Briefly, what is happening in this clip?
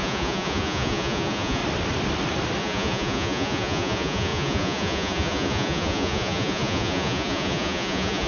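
Steady rush of whitewater from a waterfall spilling over rock ledges, close by and unbroken.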